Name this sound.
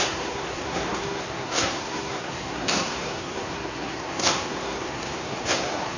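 knocks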